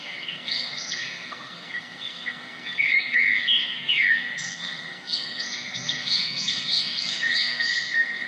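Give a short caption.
Many small birds chirping and singing together, a dense chorus of short overlapping calls and trills.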